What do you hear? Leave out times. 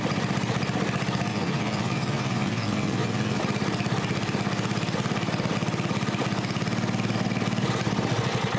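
A 5 hp Briggs & Stratton single-cylinder flathead engine running on an adapted, fully adjustable Tecumseh float-bowl carburetor while the carburetor is being adjusted.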